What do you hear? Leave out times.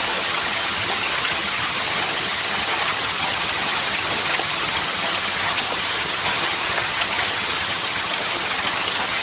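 Steady rain falling on a garden fish pond: a dense, even hiss of drops hitting the water, with a few louder single drops standing out now and then.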